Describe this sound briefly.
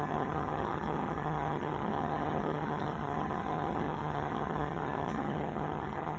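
L4-KhT2V spiral dough mixer running, its kneading drive and belt pulley making a steady whine with several tones.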